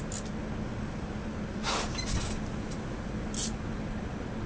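Fishing reel's drag giving line in short zips as a large fish runs during the fight: a few brief bursts near the start, about two seconds in and again about three and a half seconds in, over a steady low hum.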